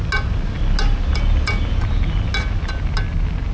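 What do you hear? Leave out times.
Metal spoon clinking against the sides of an aluminium wok while stirring noodles in boiling water.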